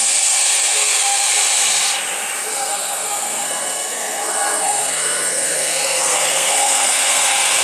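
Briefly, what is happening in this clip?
CNC mill spindle running at high speed with a steady high whine and loud whirring hiss as a small end mill cuts a carbon fibre sheet. Lower motor tones glide up and down in pitch again and again as the axes speed up and slow down.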